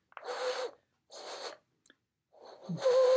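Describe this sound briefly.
Blowing across the mouth of a plastic water bottle. The first few breaths are airy puffs that give no note.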